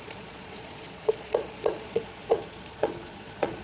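Spatula knocking and scraping against the side of a pot while stirring frying diced onions and vegetables: a run of sharp knocks a few tenths of a second apart, starting about a second in.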